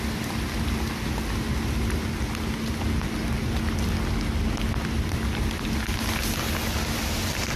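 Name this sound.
outdoor ambience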